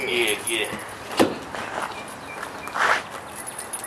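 Footsteps and handling noise as a heavy Peavey 8x10 bass speaker cabinet is carried and lifted, with one sharp knock about one and a half seconds in.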